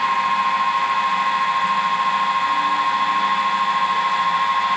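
Chugger brewing pump motor running with a steady high-pitched whine, recirculating wort through the mash.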